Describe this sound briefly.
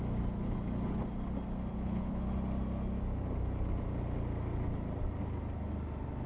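Suzuki V-Strom 650's V-twin engine running steadily at riding speed on a gravel track, its revs rising and falling a little, with wind and tyre noise over the helmet-mounted microphone.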